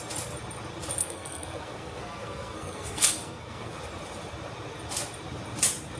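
Five brief swishes of long wet hair being flicked and shaken out to dry, the loudest about three seconds in, over a steady background hiss.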